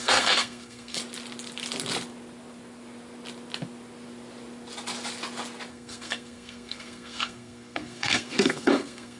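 Small packaged items being handled and set down on a tabletop: plastic and card packaging crinkling and rustling, with sharp taps and clicks. The loudest is a quick cluster of knocks about eight and a half seconds in.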